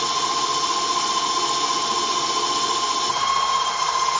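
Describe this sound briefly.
Small CNC metal lathe running a programmed turning cycle: the spindle runs steadily with a constant whine.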